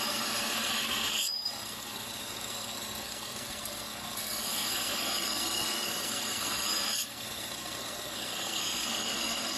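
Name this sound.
belt sander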